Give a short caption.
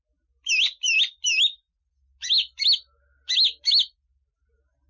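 Female greater green leafbird (cucak hijau) calling.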